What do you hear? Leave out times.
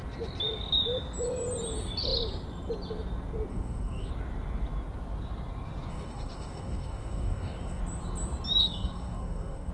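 Wild birds calling.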